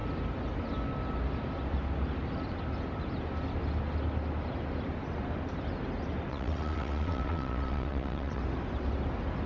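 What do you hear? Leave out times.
City street ambience: steady traffic noise with a low rumble underneath.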